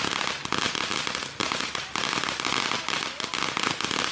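Ground fountain firework spraying sparks with a rapid, dense, irregular crackling.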